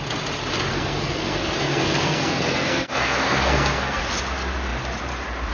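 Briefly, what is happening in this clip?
Street traffic noise.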